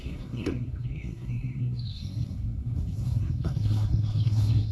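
Birds chirping in short, high calls, mostly in the first half, over a steady low outdoor rumble.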